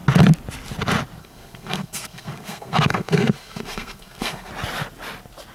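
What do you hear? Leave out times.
Two dogs play-wrestling on a carpet: irregular scuffling, with a few short loud bursts from the tussle.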